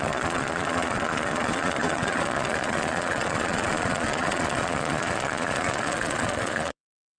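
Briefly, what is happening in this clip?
John Deere two-cylinder tractor engine running with a steady, even pulse as the tractor drives past.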